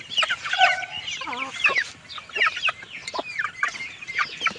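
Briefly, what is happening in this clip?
Young aseel chicks peeping constantly while feeding: many short, high, falling cheeps overlapping one another.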